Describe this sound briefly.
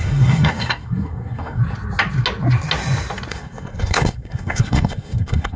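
Hand tools and metal suspension parts clicking and knocking while shock absorbers are fitted, with a run of quick small clicks and a few sharp metallic knocks.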